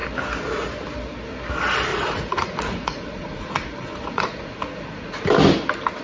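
Handling noises on a bare Echo chainsaw powerhead at a workbench: light clicks and rustling as it is worked on, then one sharp knock about five and a half seconds in.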